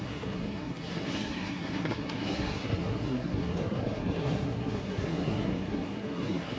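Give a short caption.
Strong wind buffeting the microphone over the steady rush of choppy water along the hull of an Alberg 30 sloop under way.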